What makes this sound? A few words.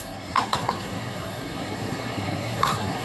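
espresso tools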